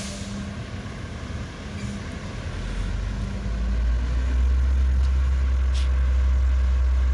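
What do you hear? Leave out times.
Mack front-loader garbage truck running.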